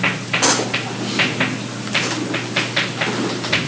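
Chalk tapping and scratching on a chalkboard in quick short strokes: a dozen or so sharp ticks at an uneven pace, the strongest about two-thirds of a second in, over a steady low room hum.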